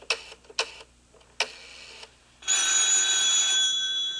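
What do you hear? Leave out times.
Rotary telephone being dialed.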